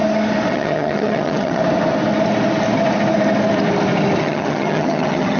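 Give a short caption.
Electric tram running on street track.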